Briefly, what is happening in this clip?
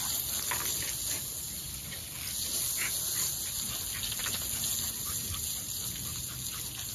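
American pit bull terrier gripping and tugging a rope spring pole hanging from a tree, making dog sounds as it works the rope. Scattered light clicks and scrapes run through it.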